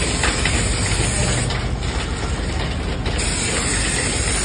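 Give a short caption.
Bob Cat rodent repellent aerosol can spraying into a car's engine bay.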